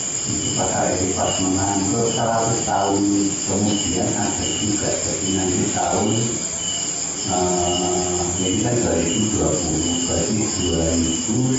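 Insects chirping: a steady high trill with a regular pulsing chirp, under faint, indistinct voices talking.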